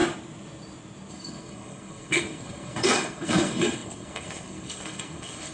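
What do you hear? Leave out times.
Kitchen utensils and dishes being handled: scattered clinks and knocks in a few short clusters.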